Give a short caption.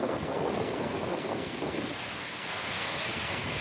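Steady rush of wind and moving water, with wind buffeting the phone's microphone.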